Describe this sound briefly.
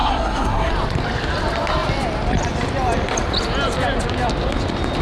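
Footballers shouting and calling to each other during play, over a steady low rumble, with a few sharp knocks of the ball being kicked.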